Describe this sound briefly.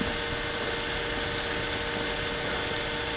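Steady electrical mains hum, with a few faint, short ticks.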